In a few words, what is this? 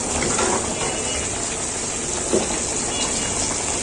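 simmering curry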